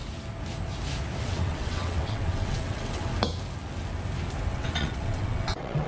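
Garlic fried rice being stir-fried in a wok over a gas burner: a steady low noise from the burner under the sizzle, with a few sharp clanks of the metal ladle striking the wok. Near the end the clanking stops and a different, steadier sound takes over.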